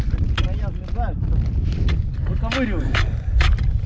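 Wind rumbling on the microphone over open ice, with several sharp clicks and knocks from work at an ice-fishing hole full of slush, and a couple of short muttered vocal sounds.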